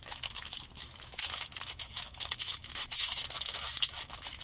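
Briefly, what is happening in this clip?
Foil wrapper of a Yu-Gi-Oh booster pack being crinkled and torn open by hand.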